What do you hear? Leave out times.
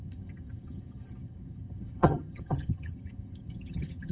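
Water poured from a glass jug trickling and dripping faintly onto a metal baking tray.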